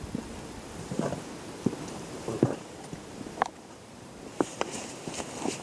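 Footsteps going down stone steps, an uneven series of short scuffing knocks about one every half to one second.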